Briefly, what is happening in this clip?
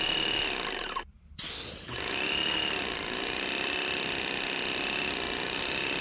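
Airless paint sprayer running.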